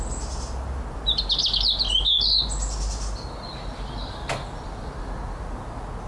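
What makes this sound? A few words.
bird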